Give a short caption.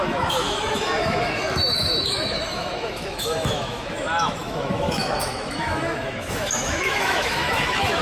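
Basketball bouncing on a hardwood gym floor during play, with players' and onlookers' voices calling out throughout, echoing in the large hall.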